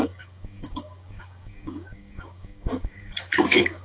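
A few sharp computer mouse clicks while browser tabs are being switched, over a faint steady low hum, with a quick cluster of clicks near the end.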